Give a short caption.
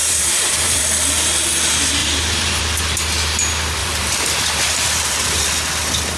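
Concrete boom pump truck running: a steady low engine drone.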